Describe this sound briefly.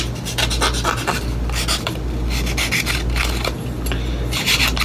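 Nail file rasping in short, irregular strokes along the edge of a piece of cereal-box cardboard, smoothing its rough sides.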